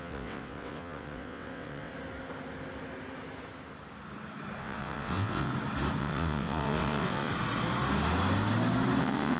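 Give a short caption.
Diesel dump truck engine running steadily.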